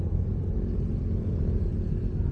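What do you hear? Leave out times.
Steady low outdoor rumble with no distinct events, at an even level throughout.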